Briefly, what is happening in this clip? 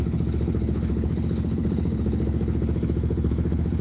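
Two sharp clicks.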